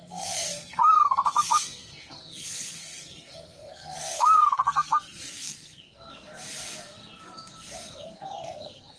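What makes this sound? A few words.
zebra dove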